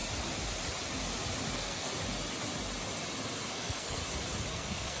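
Waterfall pouring down a rock face into a plunge pool: a steady, loud rush of falling water.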